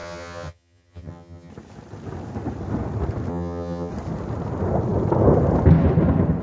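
Thunder rumbling, building to its loudest about two-thirds of the way through, with a patter of rain over it.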